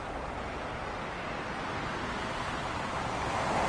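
Surf washing onto a sandy beach: a steady hiss of water that swells as a wave breaks near the end.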